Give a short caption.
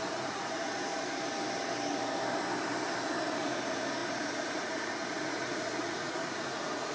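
Hoover Elite upright vacuum cleaner, fitted with an Elite Supreme motor, running steadily while it is pushed over carpet. Its rush of air carries a thin steady whine.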